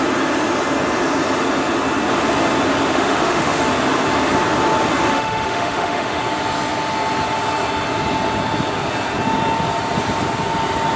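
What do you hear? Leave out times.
Steady noise of aircraft machinery.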